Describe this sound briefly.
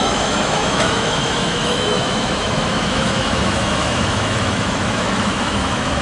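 Trams running past on street track: a steady rumble of steel wheels on rails.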